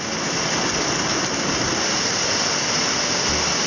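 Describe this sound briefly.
Rushing water of mountain-stream waterfalls.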